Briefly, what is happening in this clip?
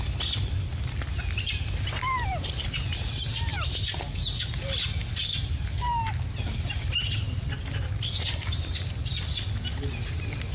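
Dry leaf litter crackling and rustling under footsteps, with a few brief squeaky chirps scattered through and a steady low rumble underneath.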